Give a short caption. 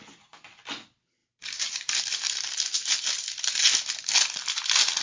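Purple foil wrapper of an Upper Deck Stature hockey card pack being torn open and crumpled by hand: a few short rustles, a brief pause.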